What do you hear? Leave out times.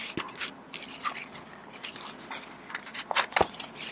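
A thin Midori A6 paper notebook refill being forced into a tight clear plastic cover pocket: rustling, crinkling and scraping of plastic against paper.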